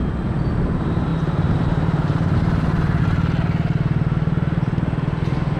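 A motor vehicle engine running with a fast, even pulse, growing louder to about three or three and a half seconds in and then easing off.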